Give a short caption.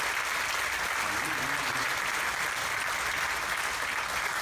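A large audience applauding steadily: many people clapping together in a theatre hall.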